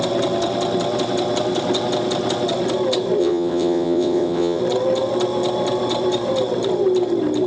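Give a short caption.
Brother ST371HD sewing machine stitching a straight seam through two layers of thin knit.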